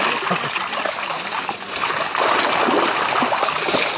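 Water splashing and trickling as a wet fishing drag net is hauled out of a pond across the mud, with irregular small crackles and splashes.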